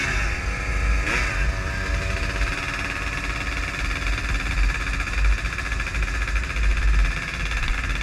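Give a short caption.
Two-stroke Yamaha DT trail motorcycle being ridden.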